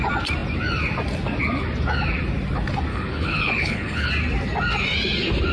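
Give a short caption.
Birds chirping and calling on and off.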